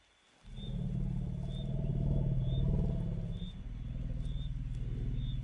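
African elephant giving a deep, drawn-out rumble, a greeting. It starts suddenly about half a second in, swells, dips briefly near the middle and carries on. A faint high chirp repeats about once a second.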